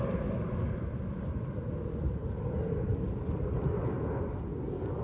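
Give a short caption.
Airplane engine noise from an aircraft in flight: a steady low rumble with a faint tone that slowly shifts in pitch.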